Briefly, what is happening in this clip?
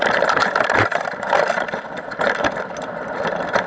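Mountain bike rolling fast down a dirt and gravel trail: steady tyre and rattle noise with frequent sharp knocks as the bike hits bumps and stones.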